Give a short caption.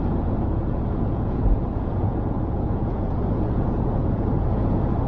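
Steady road and tyre noise of a car cruising at motorway speed, heard from inside the cabin.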